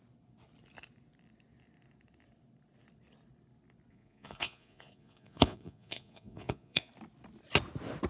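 Handling noise from a small plastic toy carrier: after about four quiet seconds, a run of sharp clicks and knocks, with a burst of rustling near the end.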